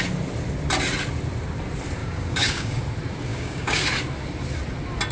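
Metal scoop scraping through hot black sand and chestnuts in a large iron wok as the chestnuts are sand-roasted, a short rasping stroke about every second or so, five times in all. A steady low rumble of road traffic runs underneath.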